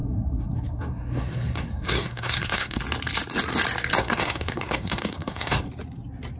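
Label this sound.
card pack wrapper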